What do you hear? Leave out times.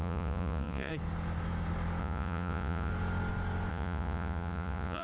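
A 2006 Harley-Davidson V-Rod Night Rod's liquid-cooled V-twin running steadily under way, picked up by a microphone inside the rider's helmet along with road noise.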